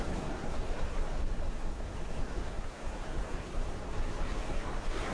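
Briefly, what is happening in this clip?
Ocean surf washing and rushing, with wind buffeting the microphone in a low rumble.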